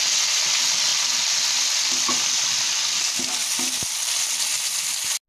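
Sheela fish shallow-frying in hot oil in a pan: a steady sizzle, with a few light knocks of a spatula against the pan as the fish are turned. The sound cuts out for an instant near the end.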